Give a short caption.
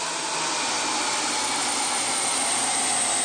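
Large band sawmill running as it cuts a big mango wood log: a steady, loud mechanical noise with a whine that slowly falls in pitch over the whole stretch.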